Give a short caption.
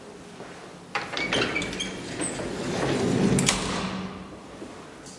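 An old elevator's barred metal car gate and doors being slid and pushed open and shut: a run of sharp clacks and clanks with stretches of rattling in between.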